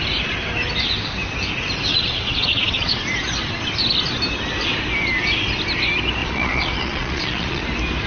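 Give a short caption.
Small birds chirping and twittering continuously, in many short, quick calls.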